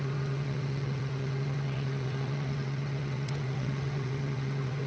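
Liebherr truck-mounted crane's diesel engine running at a steady speed, a continuous low hum, as the crane lifts a boat.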